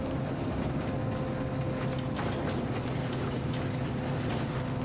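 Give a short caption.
Scania L94UB city bus heard from inside the cabin while under way.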